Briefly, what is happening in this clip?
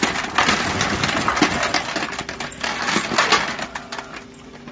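Cat exercise wheel turning under two cats walking in it: irregular clattering and rattling of the wheel and paws on its corrugated scratch-board track.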